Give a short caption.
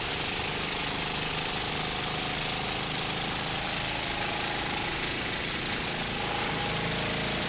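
Chinese-made 'dompeng' diesel engine of a racing boat running flat out under way, loud and steady, with a steady high whine over the engine noise.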